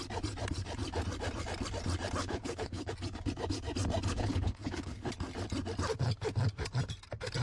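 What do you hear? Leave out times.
A small hand saw cutting through a white PVC pool pipe, with rapid back-and-forth strokes rasping through the plastic.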